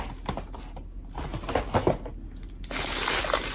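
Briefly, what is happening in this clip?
Tissue paper and a paper gift bag crinkling and rustling as they are unwrapped by hand.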